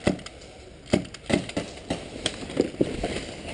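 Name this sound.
airsoft gun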